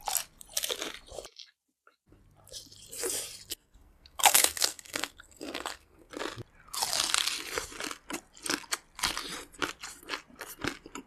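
Close-miked mukbang eating sounds: loud, crisp crunching bites into crispy pork skin, followed by chewing. They come in quick clusters, with a short silent break about one and a half seconds in.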